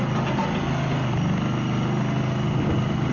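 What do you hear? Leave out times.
Kohler Command 20 hp twin-cylinder gas engine of a Terramite T5C backhoe running steadily while the backhoe boom and bucket are worked, with a few brief clunks.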